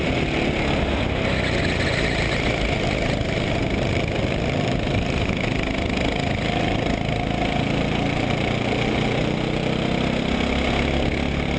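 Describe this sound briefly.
Racing kart engine running hard from the onboard view, its pitch rising and falling as the kart accelerates out of corners and lifts off into them.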